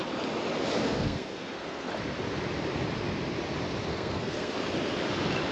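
Choppy surf washing and breaking against the jetty's rock blocks, with wind buffeting the microphone. It is briefly louder about half a second in.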